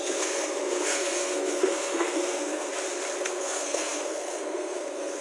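Thin plastic produce bags crinkling and rustling as vegetables are handled, over a steady hum. There is one small knock about two seconds in.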